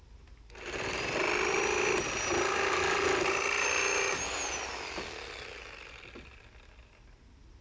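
Skil reciprocating saw with a Milwaukee nail-embedded wood-cutting blade cutting through the nails that hold a pallet board. It saws for about three and a half seconds with a brief let-up partway through, then the motor winds down with a falling whine.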